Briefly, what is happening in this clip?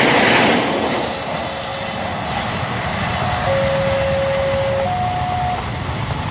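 A passenger train passes close by, hauled by a diesel locomotive.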